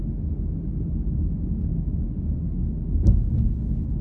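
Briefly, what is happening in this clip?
Car engine and tyre noise heard from inside the cabin while driving slowly through residential streets.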